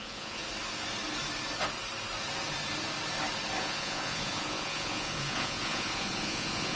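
Handheld electric power tool running steadily, cutting the balsa core out from around a round cutout in a fibreglass hull.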